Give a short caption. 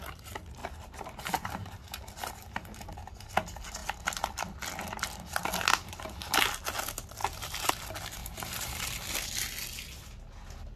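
Cellophane shrink-wrap being torn and peeled off a small cardboard box, crinkling and crackling in irregular bursts.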